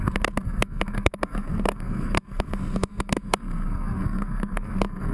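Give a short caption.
Muffled riding noise picked up by a bike-mounted camera while cycling in rain: a steady low rumble of wind and tyres.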